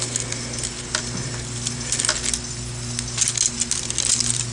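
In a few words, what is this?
small objects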